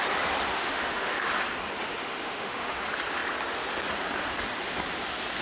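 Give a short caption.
Creek water rushing over a small rock-ledge cascade.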